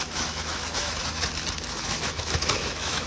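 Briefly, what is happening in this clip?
Rummaging in an open refrigerator: scattered small clicks and knocks of containers and shelves being handled.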